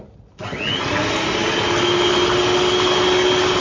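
Electric hand mixer switched on about half a second in, its motor whine rising quickly and then running steadily as the beaters mix thin crepe batter.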